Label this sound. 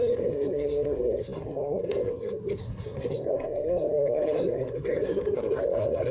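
dove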